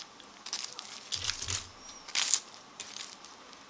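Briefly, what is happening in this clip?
Kitchen scissors and metal tongs working a piece of deep-fried meat in a starch and egg-white batter.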